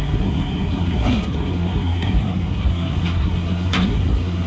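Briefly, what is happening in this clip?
Takeuchi TB125 mini excavator's diesel engine running steadily while it digs, with a few sharp knocks along the way.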